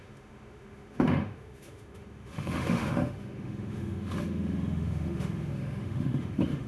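Heavy metal generator stator housing handled on a concrete floor: a sharp knock about a second in, then a sustained scraping rumble as it is shifted and turned over, with another knock near the end.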